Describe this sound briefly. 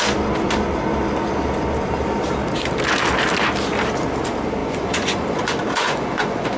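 Handling noise at a deli display counter: a few sharp clicks and knocks.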